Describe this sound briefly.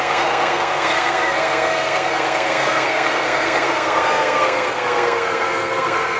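John Deere 1026R compact tractor and its front-mounted 47-inch snowblower running steadily while throwing snow, heard from inside the tractor's cab as a steady whine over the engine.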